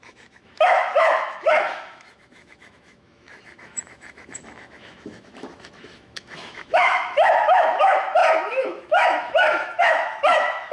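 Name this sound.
dog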